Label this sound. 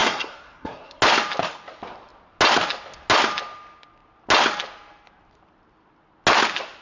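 pistol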